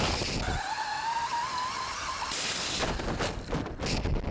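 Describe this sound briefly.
Electric motor of a 1:10 RC truck whining and rising in pitch as it accelerates over gravel.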